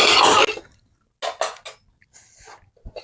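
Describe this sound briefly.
Eating panipuri and chatpate from dishes: irregular clinks of utensils against plates and bowls, with short spells of crunching and chewing between quiet gaps.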